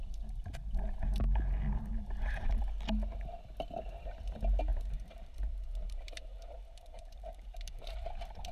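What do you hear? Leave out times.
Underwater sound picked up by a camera in its housing.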